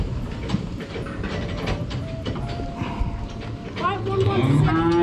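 Light knocks and rattles from cattle in a steel pen, then a cow starts a long, loud moo about four seconds in.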